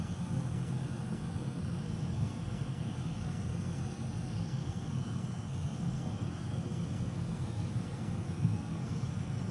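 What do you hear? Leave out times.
Hot air rework station blowing a steady stream of air through its nozzle onto a Wi-Fi module to melt its solder for removal: an even rushing hiss with a low hum underneath.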